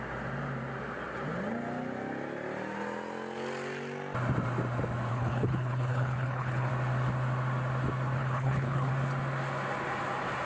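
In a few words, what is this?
car engine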